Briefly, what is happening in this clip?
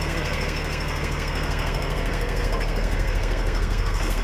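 Engine idling steadily.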